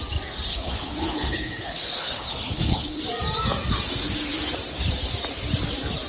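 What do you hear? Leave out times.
Birds chirping and pigeons cooing in the quiet open air.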